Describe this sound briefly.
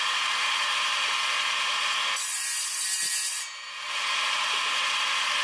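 Homemade table saw driven by a German-made 0.73 kW electric motor, running continuously with a steady whine while firewood branches are fed through the circular blade.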